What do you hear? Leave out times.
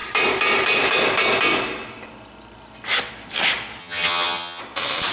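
Hammer knocking on a steel sprocket hub: a string of sharp metal knocks, each ringing briefly, some in quick runs.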